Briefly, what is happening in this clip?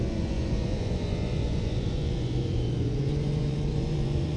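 Aprilia Dorsoduro 750's 90-degree V-twin engine pulling hard at speed, its note climbing and dropping with throttle and gear changes.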